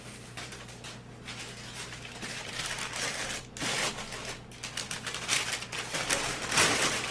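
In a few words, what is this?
packing paper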